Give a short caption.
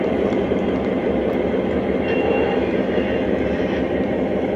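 O gauge model train rolling past on the layout track: a steady rumble of metal wheels on rail that runs on without a break.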